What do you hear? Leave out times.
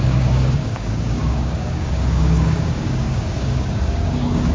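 Motorboat engine running steadily at low speed, a low rumble.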